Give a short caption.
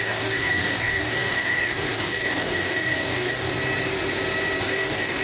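Airbus A330-300 jet airliner running at idle.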